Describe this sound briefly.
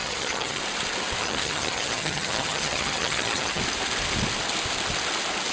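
Steady rush of fast-flowing water.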